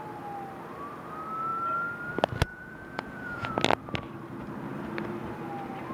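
A siren wailing, its pitch sliding slowly down and back up twice, with sharp pops from distant fireworks scattered through it, the loudest a cluster about three and a half seconds in.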